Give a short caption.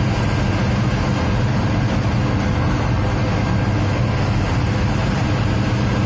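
Steady drone of an Ashok Leyland 180 HP truck's diesel engine and road noise, heard from inside the cab while cruising on the highway.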